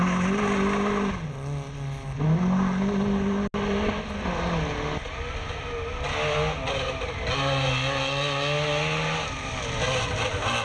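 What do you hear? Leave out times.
Competition cars driven hard on a slalom course: a small hatchback's engine revs up, drops with a gear change and revs again.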